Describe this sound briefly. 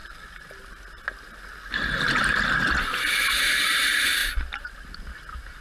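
Diver breathing through an open-circuit scuba regulator underwater.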